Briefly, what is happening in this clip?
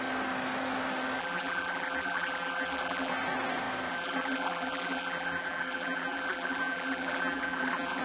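HSD spindle on a CNC router running with a steady high whine while its bit carves a pattern into cabinet board, over a loud, continuous cutting noise.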